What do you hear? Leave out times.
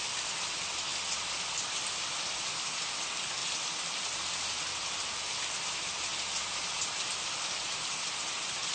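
Steady rain sound: an even, unbroken hiss with no breaks or changes.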